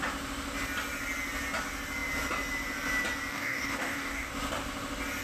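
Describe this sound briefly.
Compressed-air paint spraying from a gravity-feed spray gun, hissing as paint is laid over a stencil. Under it runs a steady low mechanical hum, with scattered clicks and knocks.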